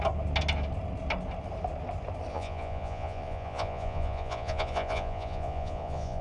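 The 900 hp trophy truck's engine idling with a steady low rumble. Scattered sharp clicks of helmet and harness clips being fastened in the cockpit sound over it.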